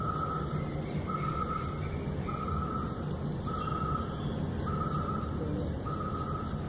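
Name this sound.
beeping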